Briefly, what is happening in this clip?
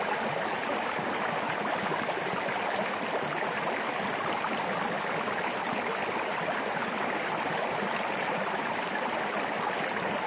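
Small stream flowing steadily over rocks, a constant rushing of water.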